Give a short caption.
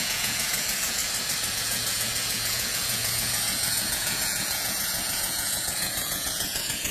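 Single-cylinder vertical steam engine with a 3-inch bore and 4-inch stroke, running steadily on boiler steam. Its exhaust beats in a fast, even rhythm over a continuous hiss of venting steam.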